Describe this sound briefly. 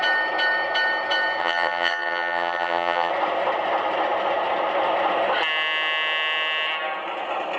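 Sound system of an Atlas O-scale GE 44-tonner model diesel locomotive running on the track.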